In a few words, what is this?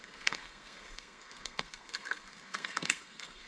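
twigs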